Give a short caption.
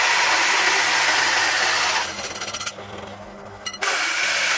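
Bench drill press driving a bi-metal hole saw into wood.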